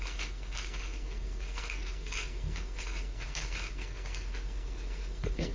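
Rubik's cube being turned quickly by hand: irregular runs of short plastic clicks from the layer turns, a few a second, with a louder thump near the end.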